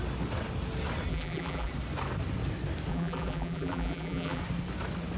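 Hoofbeats of several horses running on soft arena dirt: a continuous rumble of irregular, overlapping thuds.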